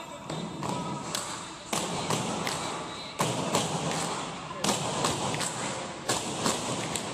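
Tinikling poles struck on the hardwood gym floor and knocked together, a steady beat of sharp wooden knocks coming in repeated groups of three.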